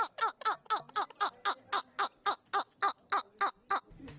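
A man laughing hard in a high, rhythmic cackle, about four 'ha's a second, each falling in pitch; it stops about four seconds in.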